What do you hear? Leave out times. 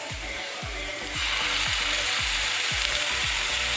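Onions sizzling in hot oil in a frying pan.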